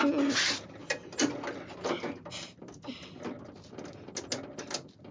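Light clicks and rattles of small bolts and nuts being handled and threaded on by hand inside a steel Bronco tailgate, with one sharper click about one and a half seconds in.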